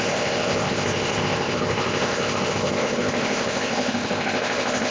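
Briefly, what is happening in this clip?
Yamaha F1ZR two-stroke single-cylinder engine running through an aftermarket Creampie Jogja expansion-chamber exhaust, holding a steady pitch that slowly rises a little.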